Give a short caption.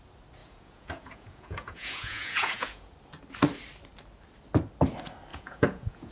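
Unboxing handling noises from a computer monitor's packaging: scattered knocks and clicks as parts are handled and set down, with plastic wrapping rustling.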